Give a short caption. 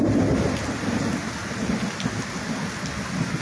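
Steady rain falling.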